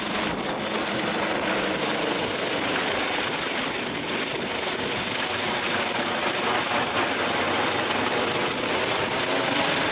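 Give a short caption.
AW139 twin-turbine helicopter taking off: rotor blades and turbines at lift-off power as it rises, passes low and climbs away overhead. The sound stays loud and steady throughout.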